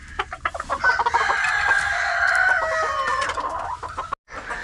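Domestic chickens in a coop: a rooster crows in one long call lasting about two seconds, over hens clucking and scattered clicks. The sound cuts out briefly near the end.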